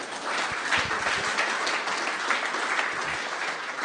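Audience applauding.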